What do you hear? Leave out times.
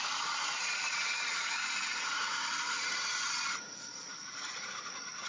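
Losi Micro Crawler RC truck's small electric motor and gearbox whining as it climbs, the whine cutting out and back in again and again as the throttle is let off and applied.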